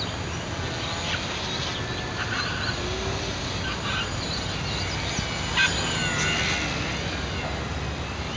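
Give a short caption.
Wild birds calling: short chirps and whistles scattered throughout.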